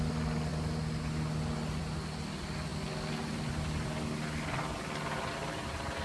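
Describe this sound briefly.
Vehicle engine running steadily with a low hum under a rushing noise.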